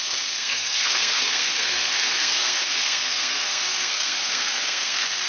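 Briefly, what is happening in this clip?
Marinated chicken breast sizzling steadily in a hot ridged grill pan as more raw pieces are laid in, with an occasional small pop.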